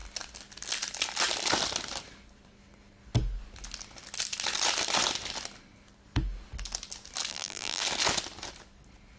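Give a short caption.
Football trading cards and their plastic pack wrappers being handled.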